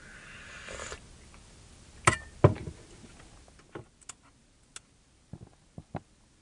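Wooden chopsticks knocking and clicking against a metal bowl of rice while eating: two sharp knocks about two seconds in, the first with a brief metallic ring, then a scatter of lighter clicks.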